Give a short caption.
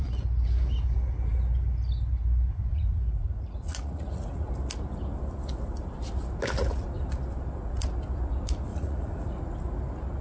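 Small birds chirping over a low steady rumble.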